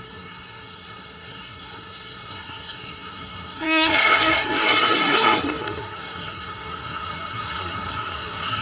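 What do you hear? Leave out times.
Diesel-hauled passenger train approaching and passing close by.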